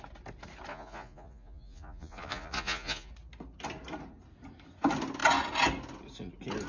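Paper pages of a freshly perfect-bound book being flexed and riffled by hand, giving short irregular rustles and clicks. About five seconds in comes a louder, denser rattle as the binder's metal clamp carriage is slid back along its rails.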